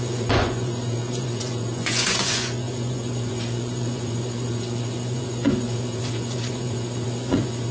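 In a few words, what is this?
food chopper bowl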